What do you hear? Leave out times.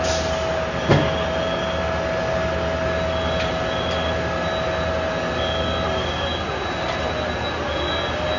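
FDNY fire trucks running at a working fire: a steady diesel engine drone with a constant high whine on top. A few sharp knocks break through.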